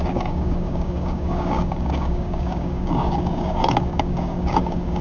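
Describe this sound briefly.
Scattered clicks, taps and light scrapes of hand work on a car.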